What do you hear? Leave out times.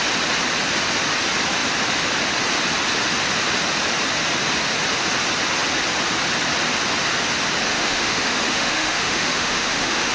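Steady, unbroken rush of whitewater: Brooks Falls pouring over its ledge and churning through the rapids below.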